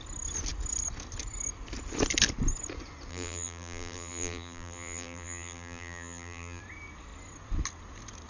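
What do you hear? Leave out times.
Eurasian treecreeper nestlings begging at the nest.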